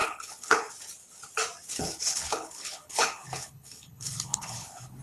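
A wooden spatula scrapes and knocks against a nonstick pan, roughly twice a second, as popped popcorn is stirred and tossed through sticky caramel.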